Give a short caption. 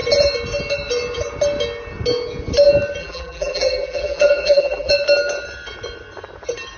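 Several cowbells on the collars of Brown Swiss cows clanking irregularly as the cows walk and graze. Each clank rings on briefly.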